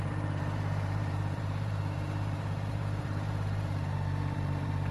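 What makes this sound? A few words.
tractor engine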